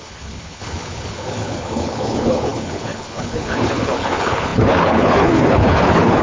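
Thunder rolling and growing louder from about half a second in, then a sudden loud thunderclap about four and a half seconds in that keeps rumbling.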